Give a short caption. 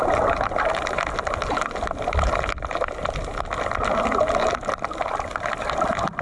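Underwater sound picked up by a camera submerged on a coral reef: a steady, muffled wash of water dotted with many small clicks and crackles.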